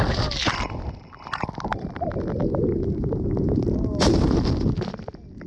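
A sea blowhole in coral rock blasting water and air up through the hole in two surges, one at the start and another about four seconds in, each dying away after a second or so, with spray spattering against the camera.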